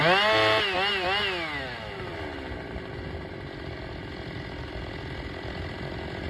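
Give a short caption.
Husqvarna 262XP two-stroke chainsaw, freshly rebuilt with a new piston, seals and carburettor diaphragm kit, running at high revs with its pitch dipping several times.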